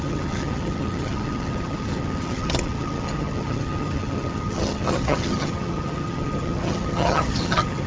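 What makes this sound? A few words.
electric motor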